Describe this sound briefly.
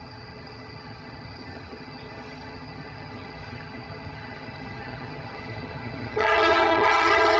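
Norfolk Southern freight train approaching, its diesel locomotive's rumble slowly growing.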